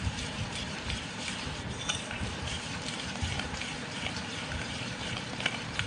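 Metal spoon stirring a gritty paste of instant coffee, sugar and chocolate powder with a little water in a steel bowl: a steady scraping and rasping, with a light click of spoon on bowl now and then.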